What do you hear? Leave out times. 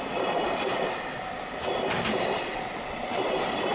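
A JR Freight container train of Koki flatcars rolls past at speed.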